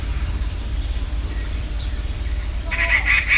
頭屋鄉北岸道路, Miaoli County - Birds call
Near the reservoir, sound of the plane, Birds sound, Binaural recordings, Sony PCM D100+ Soundman OKM II